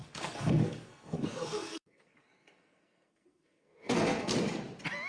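A heavy thud among clattering knocks about a second in, cut off suddenly. After a stretch of near silence comes a sudden loud crash, followed near the end by a short wavering cry.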